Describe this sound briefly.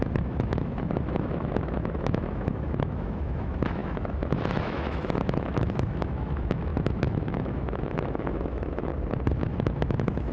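Large fireworks display.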